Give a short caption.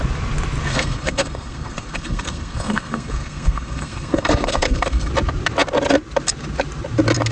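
E-bike battery mounting plate and its wiring being handled and pushed into place against the frame: scattered plastic clicks, taps and rattles over a steady low rumble.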